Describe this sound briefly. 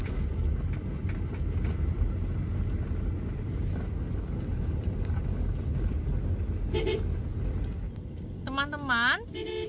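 Steady low rumble of road and engine noise heard from inside the cabin of an old Nissan car driving along.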